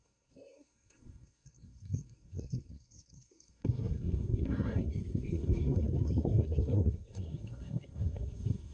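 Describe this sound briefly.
A few soft, quiet rustles.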